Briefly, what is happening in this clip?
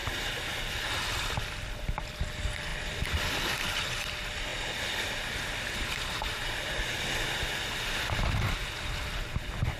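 River water rushing and lapping along a rocky shore.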